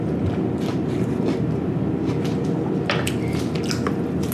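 Close-miked eating sounds from a whole fried snapper: chewing with small wet squishes, then a few sharp crackles and snaps in the second half as the crispy fish is torn apart by hand.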